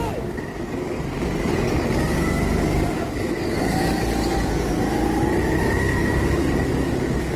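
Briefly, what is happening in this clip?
Go-kart engine running hard, its pitch rising again and again as the kart accelerates along the track.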